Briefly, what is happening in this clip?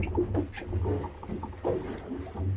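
Water lapping and slapping irregularly against the hull of a drifting fibreglass fishing boat, with wind gusting over the microphone in an uneven low rumble.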